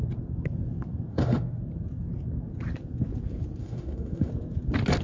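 Phone being handled in the dark: scattered clicks and knocks over a low rumble, the sharpest knock about one and a half seconds in, and a cluster of rubbing and rustling near the end.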